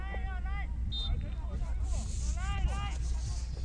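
Distant shouting voices of players on the pitch, two short bursts of calls, over a steady low rumble from the outdoor microphone. A brief high chirp sounds about a second in.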